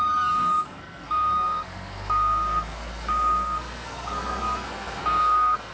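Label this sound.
wheel loader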